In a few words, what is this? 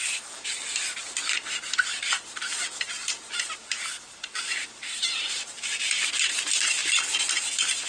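cleaning rod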